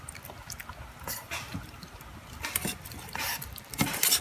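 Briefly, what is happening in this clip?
Boston Terrier puppy eating raw beef and vegetables from a stainless steel bowl: irregular chewing and licking, with many sharp clicks against the metal bowl.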